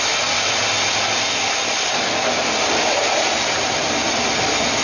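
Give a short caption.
Large old corded electric drill running a hole saw through the bus's aluminium side panel: a loud, steady grinding whine of the saw cutting metal.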